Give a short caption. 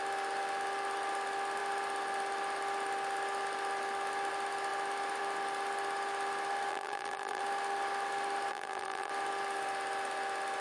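A steady electric whine from a small motor, several held tones stacked together at a constant level without any change.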